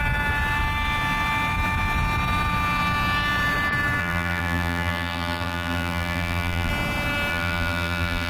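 Tiny Cox Tee Dee .020 two-stroke glow engine of a Robbe Tiger Moth model biplane in flight overhead, a steady high-pitched buzz with slight shifts in pitch. Wind rumble on the microphone underneath.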